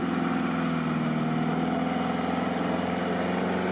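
Off-road vehicle's engine running steadily, with no revving.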